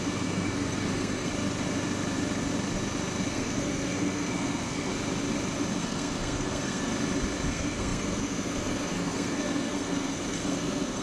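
Comec cylinder-head resurfacing machine running steadily: its motor and spinning cutter head give an even drone with a thin high whine over it.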